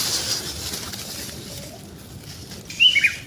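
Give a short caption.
Dry sweet corn leaves rustling and crackling as a hand brushes through the plants and grips a corn stalk.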